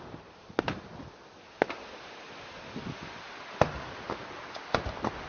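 Aerial firework shells bursting in a display: sharp bangs roughly a second apart, with several coming closer together near the end.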